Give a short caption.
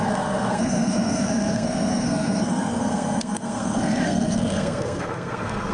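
Handheld gas blowtorch running with a steady hiss as its flame is played onto firewood logs.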